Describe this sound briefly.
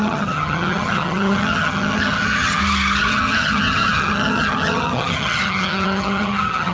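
A car drifting in circles.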